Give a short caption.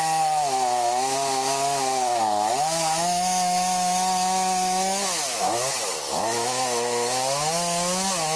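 Small two-stroke petrol chainsaw cutting into a tree trunk at full throttle. The engine repeatedly drops toward idle and revs back up.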